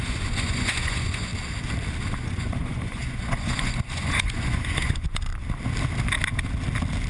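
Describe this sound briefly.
Water rushing and splashing against a towed inflatable tube skimming over a lake wake at speed, with heavy wind buffeting on the microphone. The noise dips briefly a couple of times.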